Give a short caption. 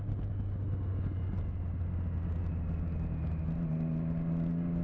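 Motorcycle engine heard from on board while riding: a steady engine note.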